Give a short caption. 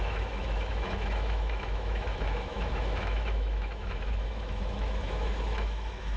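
Driving noise picked up from under the front of a solid-axle vehicle: heavy low rumble with road and tyre noise, and occasional short knocks from the front suspension, the noise being chased.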